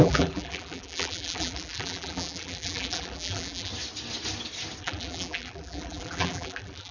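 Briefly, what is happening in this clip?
Kitchen tap running into a sink, with scattered knocks of things being handled in the sink.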